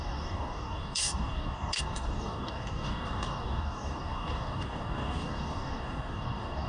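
Small birds chirping over a steady outdoor background, broken by two short sharp noises about a second and one and a half seconds in, the second the louder.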